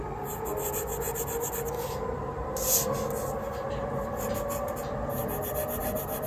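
Pencil drawing on paper: a run of short, irregular scratching strokes of the graphite lead.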